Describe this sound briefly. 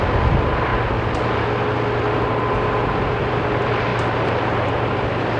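Steady distant mechanical rumble with a faint steady hum over it.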